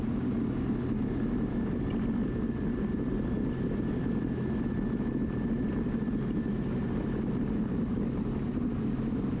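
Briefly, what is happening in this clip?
Yamaha Viking side-by-side's single-cylinder engine running steadily while driving.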